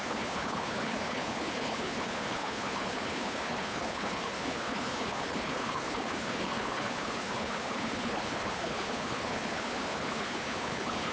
猴洞坑溪, 礁溪鄉白雲村 - stream
stream, waterfall
Zoom H2n MS+ XY
Yilan County, Taiwan, 7 December, 13:10